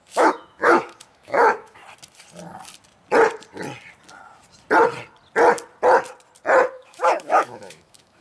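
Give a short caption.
Irish wolfhound barking at another dog to get it to play.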